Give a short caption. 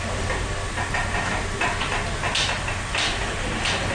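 Background noise on an online call's audio.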